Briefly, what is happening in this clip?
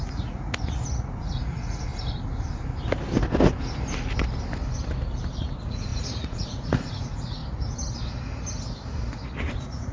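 Outdoor ambience with birds chirping over and over in the background, with a low steady hum of surroundings.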